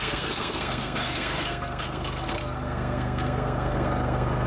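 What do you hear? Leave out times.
Cub Cadet GT2544 garden tractor's engine running steadily under load while it drags a box blade through sand.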